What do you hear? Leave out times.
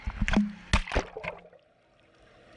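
Underwater swimming-pool sound through a GoPro's waterproof housing: a steady low hum.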